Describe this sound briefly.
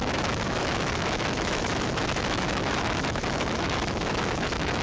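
Motorboat engine running steadily, with wind on the microphone, as one loud unbroken noise.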